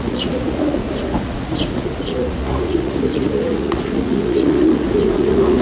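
Racing pigeons cooing, several low rolling coos overlapping without a break, with faint short high chirps of small birds scattered through.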